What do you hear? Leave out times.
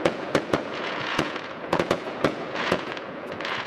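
Aerial fireworks display: shells bursting in a rapid, irregular string of sharp bangs over a continuous din of crackle and echo.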